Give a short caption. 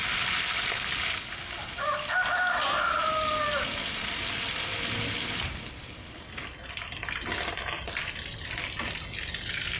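Small whole fish frying in hot oil in a steel wok.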